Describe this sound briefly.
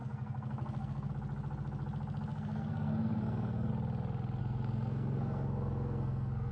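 A small motorboat's engine running steadily underway.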